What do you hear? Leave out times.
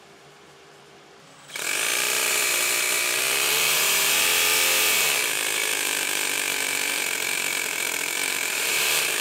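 Toyan miniature two-cylinder four-stroke model engine with a belt-driven centrifugal supercharger blowing through its carburettor.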